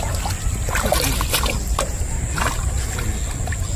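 Shallow muddy water splashing and sloshing as hands grope through mud for fish, with a few sharp splashes between about one and two seconds in.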